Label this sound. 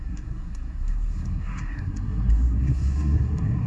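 car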